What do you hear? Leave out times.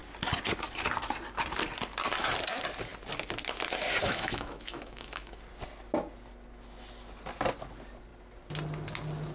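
Packaging being torn open and crinkled by hand, a cardboard box and a plastic bag.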